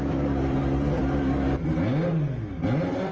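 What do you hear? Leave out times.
Several 125cc race motorcycle engines idling together on the starting grid, a steady drone with rises in pitch as riders blip the throttle.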